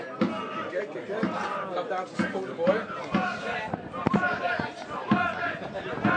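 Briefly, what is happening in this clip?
Football supporters chanting in the stand.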